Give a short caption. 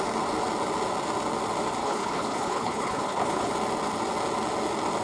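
Handheld propane torch burning with a steady rushing flame, heating a small steel part held in pliers to red hot for oil blackening.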